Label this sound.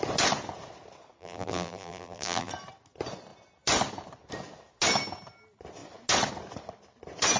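pistol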